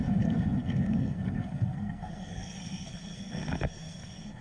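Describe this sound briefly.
Scuba regulator breathing underwater.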